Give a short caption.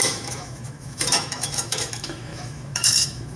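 Worn rear disc brake pads of a 2012 Toyota Sequoia being worked out of the caliper bracket by hand: a few short metallic clinks and scrapes of the steel pad backing plates against the bracket.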